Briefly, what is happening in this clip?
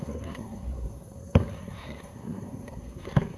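Aerial fireworks going off.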